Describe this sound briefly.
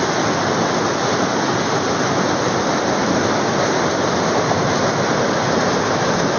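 Turbulent muddy water pouring through a dam's open sluice gates and churning downstream: a loud, steady rush of white water.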